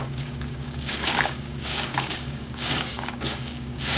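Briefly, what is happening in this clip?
Soap-soaked sponges squeezed and wrung by hand in a sink of suds.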